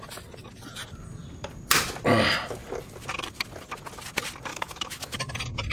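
A metal wrench working the 19 mm starter mounting bolts, making a string of small metallic clicks and scrapes that come thicker near the end. About one and a half seconds in there is one sudden, loud rush of noise.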